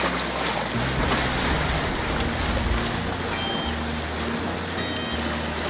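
Wind buffeting the microphone over the steady wash of sea against the rocks of a breakwater.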